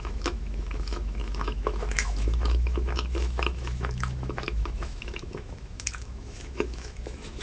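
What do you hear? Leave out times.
Close-miked biting and chewing of an Oreo ice cream sandwich, a dense run of small wet mouth clicks and smacks.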